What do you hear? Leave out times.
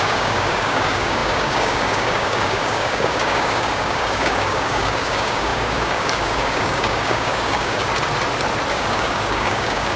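Steady rain falling: a dense, even hiss with scattered sharper drop taps.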